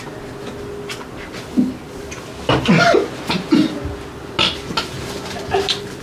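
A man coughing and gagging in several short bouts, the loudest a strained, voiced cough about two and a half seconds in: spicy fajita sauce has gone down the wrong pipe. A sharp click comes near the end.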